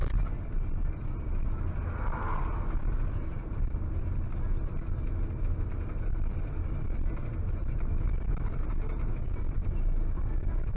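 Steady engine and road noise of a moving truck, recorded by a dashcam inside the cab, loud and low-pitched, cutting off abruptly near the end.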